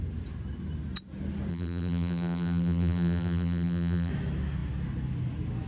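A motor vehicle's engine running, a low steady rumble that shifts slightly in pitch, with one sharp click a little over a second in.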